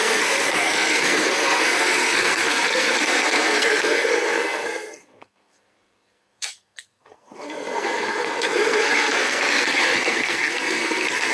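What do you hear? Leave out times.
Fleischmann model of the works locomotive 'Anna' running on the layout: its small electric motor whirs steadily with light ticking from the wheels on the track.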